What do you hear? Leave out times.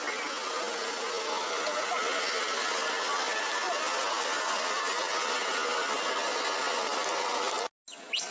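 Outdoor background: a steady hiss of insects with faint distant voices, slowly growing louder.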